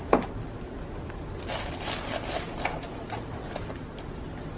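Small cardboard product boxes being handled and lifted out of a cardboard hamper box: a sharp knock about a third of a second in, then a stretch of cardboard rustling and sliding with small clicks a couple of seconds in.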